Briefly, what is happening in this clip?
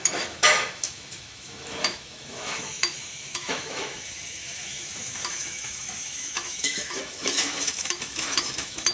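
Dosa batter sizzling on a hot iron tawa, with scattered clicks and clatter throughout.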